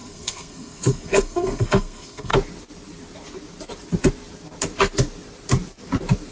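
Computer keyboard being typed on: a faint, irregular run of key clicks, several a second, stopping abruptly near the end.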